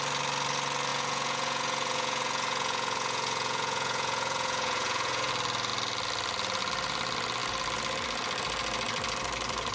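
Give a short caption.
Wilesco D24 toy steam engine running fast, its cylinder and flywheel making a rapid, steady chuffing rattle.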